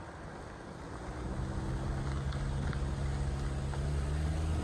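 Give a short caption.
Wind buffeting a microphone held out of the window of a moving vehicle, over the vehicle's engine and road noise.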